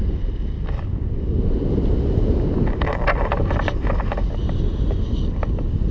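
Wind from a paraglider's flight buffeting the microphone of a pole-mounted camera: a steady, loud low rush. There is a cluster of sharp crackles about halfway through.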